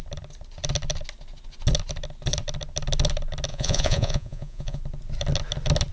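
Handling noise from a camera being held and moved to zoom in: irregular rubbing, knocks and clicks on the body over a dull low rumble.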